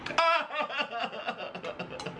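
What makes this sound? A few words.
chopsticks on pan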